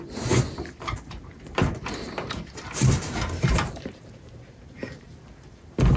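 Scattered light clicks and knocks of gloved hands handling a desktop motherboard in its sheet-metal small-form-factor case, with one louder knock near the end.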